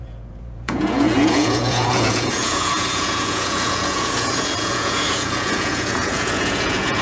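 1930s Craftsman 12-inch bandsaw (Herbert Machinery 'Snowflake') cutting a strip of wood, driven by its Dunlap motor. The blade bites into the wood suddenly about a second in, and the cutting noise then continues steadily.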